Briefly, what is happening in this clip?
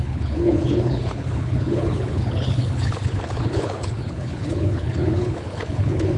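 Doves cooing.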